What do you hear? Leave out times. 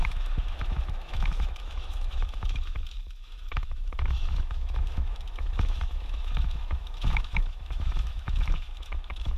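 Mountain bike rolling fast down a rocky trail: tyres crunching over loose stones and the bike clattering and rattling over rocks without a break, under a steady wind rumble on the microphone.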